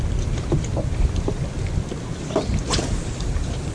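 Wind rumbling on the microphone outdoors, with scattered small clicks and a brief sharper rush about two and a half to three seconds in.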